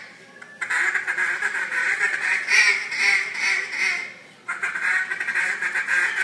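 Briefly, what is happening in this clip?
Mallard duck call blown in a calling-contest routine.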